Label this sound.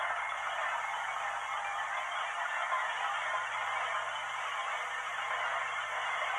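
noise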